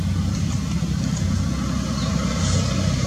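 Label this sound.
vehicle engine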